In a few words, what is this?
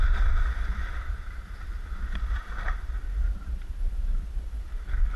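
skis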